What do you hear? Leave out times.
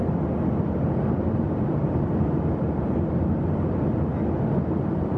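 Steady cabin noise of an Embraer ERJ 135 regional jet in flight: the drone of its twin rear-mounted turbofans under the rush of air along the fuselage.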